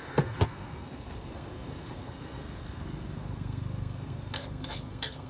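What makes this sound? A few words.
wok spatula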